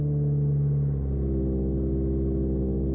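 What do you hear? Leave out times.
A Toyota Celica's four-cylinder engine being cold-started. After a rushing noise.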